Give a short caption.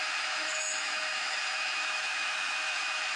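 A 0.75 kW CNC router spindle running with a steady high whine as a 2 mm end mill cuts aluminium angle in shallow passes.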